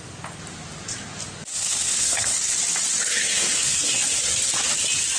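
A wood fire burning quietly in a brick stove, with a few faint crackles. A little over one and a half seconds in, louder wet, slapping and rustling sounds begin as pieces of snakehead (murrel) fish are tossed by hand in turmeric in a steel bowl.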